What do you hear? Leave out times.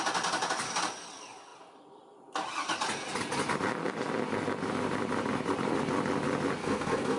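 BMW E46 drift car's engine being started.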